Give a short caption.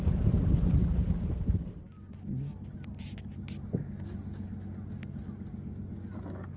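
A sailing yacht's inboard engine running steadily under way, a low even hum.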